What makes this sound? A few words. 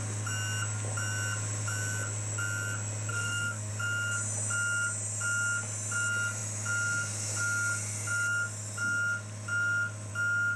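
travel alarm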